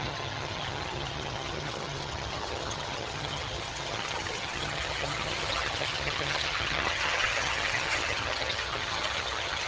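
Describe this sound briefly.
A shallow creek running over gravel and stones.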